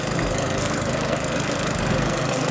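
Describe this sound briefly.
Walk-behind sickle-bar grass cutter's 7 HP petrol engine running steadily under load while mowing tall grass.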